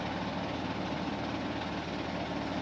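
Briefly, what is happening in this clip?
Telehandler's diesel engine running steadily as its hydraulic boom lifts a heavy load.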